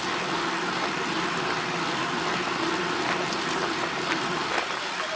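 Steady road and wind noise of a vehicle under way, with a faint low hum and a few light ticks.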